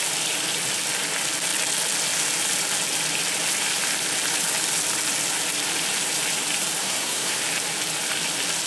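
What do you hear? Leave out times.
Water at a rolling boil in a stainless steel pot on a stove: a faint, steady bubbling hiss dotted with small pops.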